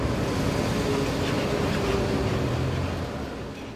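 City street traffic: a steady rumble of vehicle engines and road noise, easing off slightly near the end.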